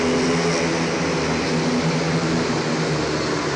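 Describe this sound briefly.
Speedway motorcycles' 500 cc single-cylinder methanol engines running laps on the track, their loud engine note rising and falling in pitch again and again as they go round.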